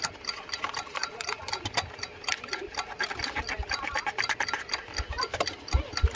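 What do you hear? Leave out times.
A quick, dense run of small clicks and ticks from a Yashica D twin-lens reflex camera being loaded with 120 roll film by hand.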